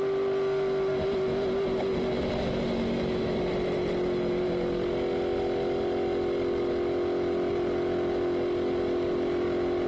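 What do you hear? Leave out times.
Stock car's V8 engine running hard at high revs, heard loud from inside the cockpit. The note holds mostly steady and dips slightly in pitch a few times.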